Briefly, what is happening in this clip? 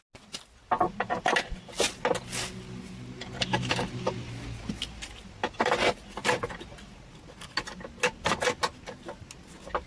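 Intermittent metallic clicks, clinks and knocks as the height-adjuster lever, its slotted sector plate and pliers are worked against a Honda HRU196 lawn mower's deck.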